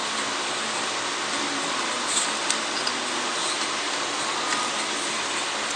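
Steady room hiss with a few faint ticks and rustles as insulated electric-motor leads with crimped metal terminals are handled and sorted by hand.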